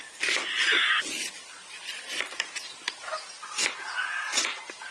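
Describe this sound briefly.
A large kitchen knife slicing through peeled pineapple and knocking down onto a wooden cutting board.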